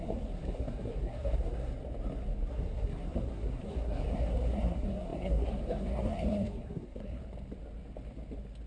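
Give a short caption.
Cabin noise of a Honda CR-V driving slowly on a gravel driveway.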